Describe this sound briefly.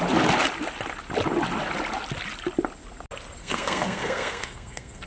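Water splashing and trickling around a bamboo raft as it is poled along a river, swelling and fading in uneven surges.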